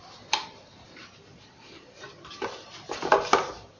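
Thin gullash pastry sheets rustling and crinkling as hands press them into a metal baking tray, with a single sharp tap about half a second in and a run of louder crinkles about three seconds in.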